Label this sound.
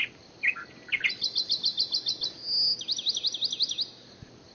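songbird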